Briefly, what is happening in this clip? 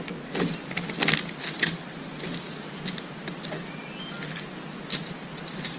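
Small birds chirping, short high calls scattered over a steady outdoor hiss and low rumble.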